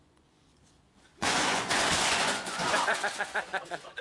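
A sudden loud crash about one and a half seconds in, followed by a rapid clattering of impacts that dies away, as a stunt run ends in a collision.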